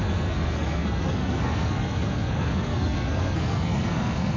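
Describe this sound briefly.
Swollen floodwater rushing and churning over a road in a loud, steady roar of water.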